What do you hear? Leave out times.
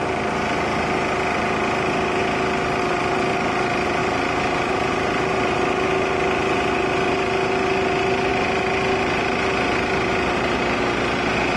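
Engine of a TZ-4K-14 small tractor running at a steady speed as it drives along the road.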